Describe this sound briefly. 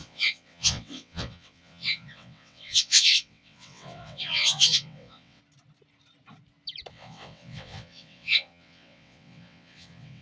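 Budgerigars chirping in short, scattered high calls, with a few sharp knocks and a faint steady hum underneath.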